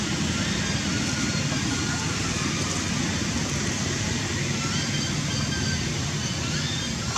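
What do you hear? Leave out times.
Steady low outdoor background rumble, with scattered faint high chirps throughout.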